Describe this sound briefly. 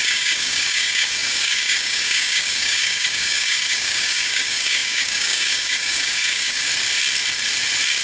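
A metal lathe running steadily while its tool cuts an aluminium workpiece, throwing off curly swarf. The noise is steady and mostly high-pitched, with a thin, steady whine running through it.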